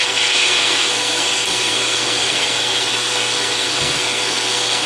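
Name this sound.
TIG welder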